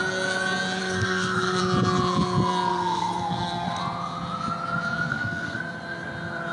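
Great Planes Revolver 59-inch RC airplane flying, its motor's whine swinging up and down in pitch twice as the plane passes and manoeuvres.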